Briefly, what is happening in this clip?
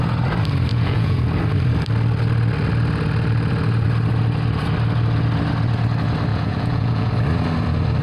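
Snowmobile engine running at low revs.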